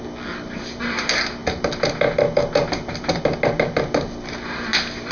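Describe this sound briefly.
Handling clatter of plastic measuring cups at a wooden soap mould.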